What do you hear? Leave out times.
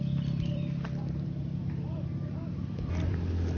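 A steady low engine hum, as of a motor running nearby, slowly fading.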